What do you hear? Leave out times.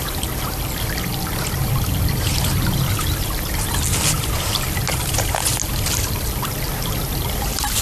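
Steady low rush of flowing river water on a trail camera's microphone, with a few faint sharp clicks and brief rustling as a river otter moves close past the camera.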